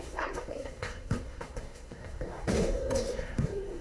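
A small football being kicked and bouncing on hard dirt, with several sharp thuds, the loudest about two-thirds of the way through, amid children's voices.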